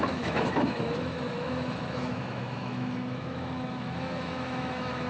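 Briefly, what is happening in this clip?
Hyundai crawler excavator's diesel engine running under load with a steady drone and a wavering hydraulic whine as the arm works.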